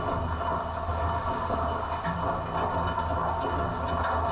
Netzow, Templin, Deutschland - iron furnace at work (contact)
(Sony PCM D50, DIY stereo contact mics)
17 December 2016, ~23:00